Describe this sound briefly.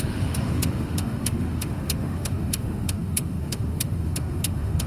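Steady engine and tyre rumble inside a moving car's cabin.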